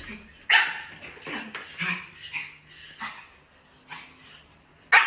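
A small puppy yipping and whimpering in a series of short, high-pitched calls, about half a second to a second apart, with a louder call near the end.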